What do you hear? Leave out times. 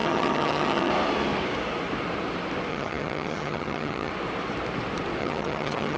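Steady road and engine noise inside a moving car's cabin, cutting in abruptly from silence.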